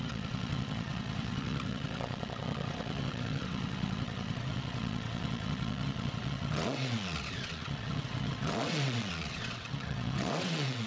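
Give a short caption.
A 2013 Triumph Speed Triple's 1050 cc inline-three idling through a Lextek RP1 aftermarket silencer with its baffle fitted.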